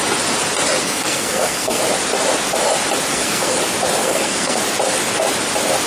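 Palette knife dabbing paint onto a stretched canvas: faint, irregular light taps, about two or three a second.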